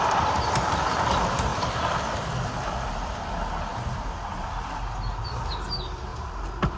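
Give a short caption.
Aristo-Craft G-scale 2-8-2 Mikado model locomotive running on its metal garden-railway track on a break-in run: a steady rolling rumble of wheels and drive with frequent sharp clicks.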